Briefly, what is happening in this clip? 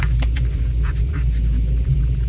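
A marker tip drawing on textured mixed-media paper over dried acrylic paint, with faint scratching strokes and small ticks.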